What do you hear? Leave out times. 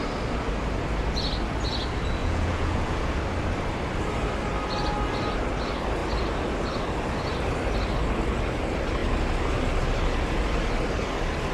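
Steady city street traffic: a continuous hum and low rumble of passing cars and trucks.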